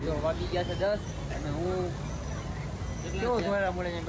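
Men talking over a steady low rumble of street traffic.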